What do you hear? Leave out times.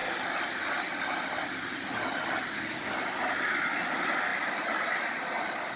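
Container freight train passing.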